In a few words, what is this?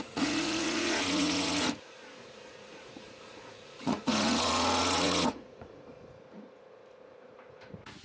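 cordless drill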